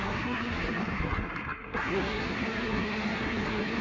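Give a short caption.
A motor running loudly and steadily, its pitch wavering a little.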